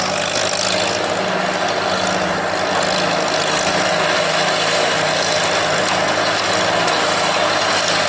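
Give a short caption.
Farmall tractor engine running steadily while pulling a side-delivery hay rake, with the rake's reel and tines rattling and clicking.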